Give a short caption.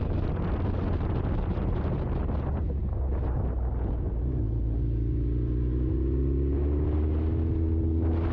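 Motorcycle engine running under way, its note rising and falling several times, with wind rushing over the microphone.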